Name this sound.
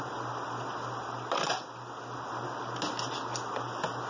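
scissors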